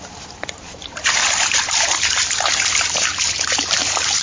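A Weimaraner and a Chihuahua splashing through shallow lake water, their paws making a rapid run of small splashes and sloshes that starts about a second in.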